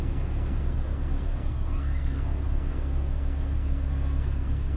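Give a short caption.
Boat engine running steadily, a low, even rumble heard from inside the pilothouse cabin.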